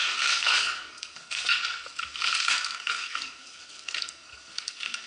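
Footsteps crunching on grit and broken plaster littering concrete stairs, an uneven run of gritty scrapes and crunches as people climb.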